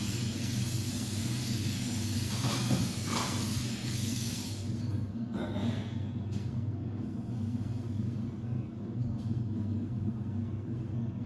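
Minced chicken sizzling in a wok, a steady hiss that dies away about five seconds in, over a steady low hum.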